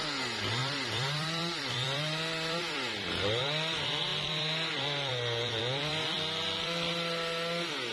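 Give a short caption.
Two-stroke gasoline chainsaw cutting through a teak log. The engine pitch keeps climbing and dropping as the chain bites into the wood and eases off.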